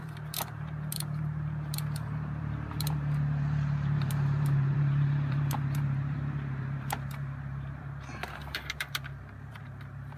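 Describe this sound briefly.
Ratchet wrench and socket clicking and clinking in short, irregular bursts while the bolts of a plastic thermostat housing are snugged up, kept only moderately tight.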